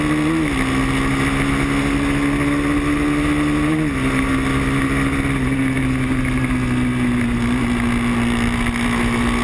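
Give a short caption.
Moto3 racing motorcycle's engine at high revs, heard onboard.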